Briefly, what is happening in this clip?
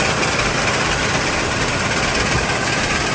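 Rice threshing machine running steadily while bundles of rice stalks are held into its hopper to strip the grain.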